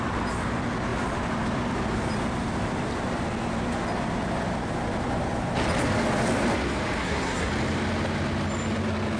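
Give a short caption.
City street traffic at a busy intersection.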